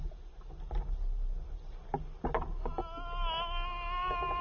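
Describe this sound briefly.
Wind and water noise with a few sharp knocks.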